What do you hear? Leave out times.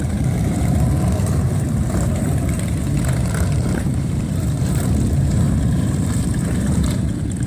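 A steady stream of motorcycles riding past, their engines blending into one continuous low rumble.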